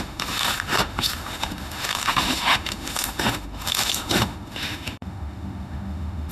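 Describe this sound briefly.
Slime being pressed, poked and squeezed by hand.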